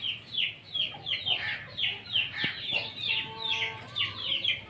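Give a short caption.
Chickens.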